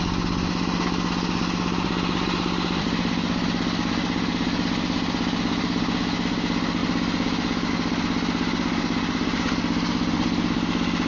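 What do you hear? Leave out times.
Engine-driven circular saw bench running steadily while its blade rips a log of kembang kantil (white champak) wood.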